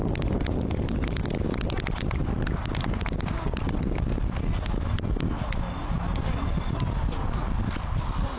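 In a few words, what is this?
applause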